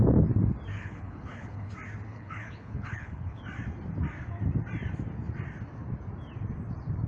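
A bird calling in a quick run of short repeated calls, two to three a second for about five seconds, over low street noise; a brief loud low noise comes just before the calls begin.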